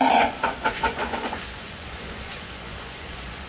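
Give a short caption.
A few sharp knocks and clatters of containers being handled while a dog is bathed.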